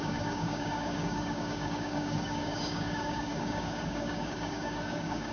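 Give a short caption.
Yanmar AW82V rice combine harvester running steadily with its unloading auger pouring threshed paddy grain from the spout.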